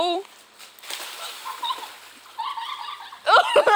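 Splashing on a wet plastic water slide as someone slides along it, between a child's short shout at the start and loud shouting near the end.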